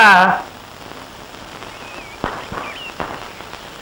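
A man's shouted line breaks off about half a second in. Then a faint hiss with a few thin, faint bird chirps and two soft clicks.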